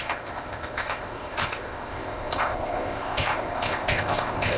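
Computer keyboard keys being typed in irregular bursts of sharp clicks as a password is entered, over a low steady hum.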